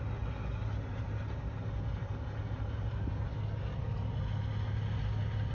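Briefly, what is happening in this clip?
Steady drone of a farm vehicle's engine heard from inside its cab, with a strong low hum that holds even throughout.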